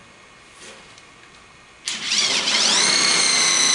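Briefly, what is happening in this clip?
A cordless driver drives a number 8 self-drilling screw through a thin sheet-metal backsplash.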